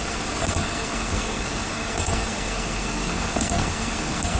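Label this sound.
computer mouse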